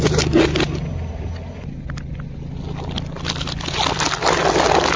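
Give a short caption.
A car tyre crushing plastic.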